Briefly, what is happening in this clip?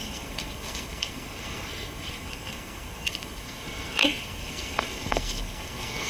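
Scattered light wooden clicks and knocks as the parts of a bow-drill fire set (spindle, handhold, fireboard and bow) are picked up and set in place.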